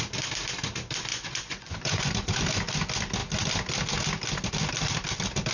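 A 1933 Royal 10 manual typewriter being typed on at a steady pace: a quick run of sharp keystroke clacks, several a second, louder from about two seconds in.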